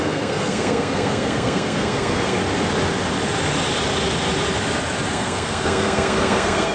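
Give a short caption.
CP 2200-series electric multiple units: first a steady rumble of the train rolling on the track.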